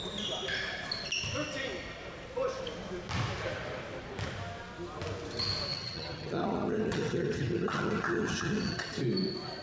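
Basketball shoes squeaking on a hardwood gym floor and a few sharp knocks as players shuffle into free-throw positions. Voices talking on court come in near the end.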